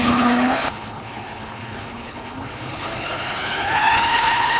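Wltoys WL916 RC speedboat's brushless electric motor whining as the boat pulls away at high speed, with the hiss of water spray close by that cuts off about a second in. From about three seconds in, the motor's whine rises in pitch and then holds steady.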